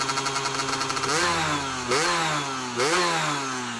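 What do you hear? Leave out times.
Yamaha F1ZR's two-stroke single-cylinder engine running on the move, blipped again and again: each rev jumps sharply in pitch and drops straight back, often several in a row, between steadier stretches. The engine is still warming up.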